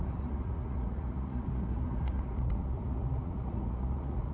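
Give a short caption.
Steady road and tyre rumble inside a car's cabin at highway speed, about 72 mph, heard through the dash cam's microphone, with a few faint sharp clicks scattered through it.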